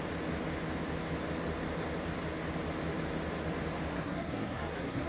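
Steady summer night ambience: a dense, unbroken chorus of insects over a low steady hum.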